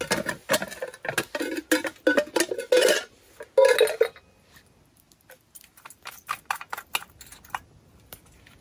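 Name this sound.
water pouring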